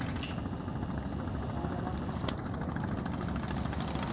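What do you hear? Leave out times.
Cargo motorboat's engine running steadily with a fast, low chugging as the boat moves along the river.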